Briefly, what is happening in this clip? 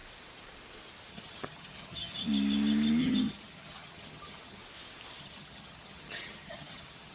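Male Galapagos giant tortoise bellowing while mating.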